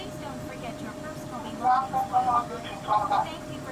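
Running noise in the driving cab of a slowly moving Taoyuan Airport MRT train: a low, even rumble with a steady high-pitched tone throughout. Short bursts of speech come about two and three seconds in.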